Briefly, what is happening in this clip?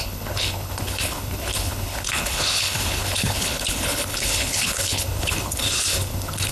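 A person chewing flatbread.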